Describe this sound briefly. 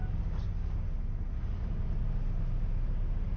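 Diesel engine of an articulated lorry running steadily as it manoeuvres into a loading dock.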